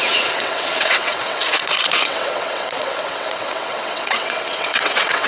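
Wood campfire crackling faintly, with scattered sharp pops and ticks.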